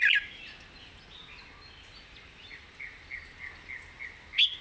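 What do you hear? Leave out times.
Red-whiskered bulbul singing.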